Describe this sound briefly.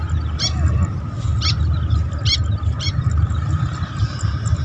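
Wind buffeting the microphone.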